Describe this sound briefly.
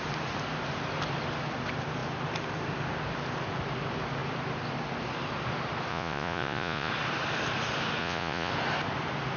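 Steady rush of a swollen river in flood, with a faint low hum underneath.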